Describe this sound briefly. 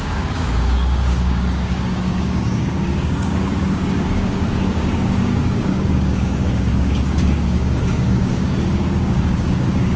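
A city bus driving along, heard from inside the cabin.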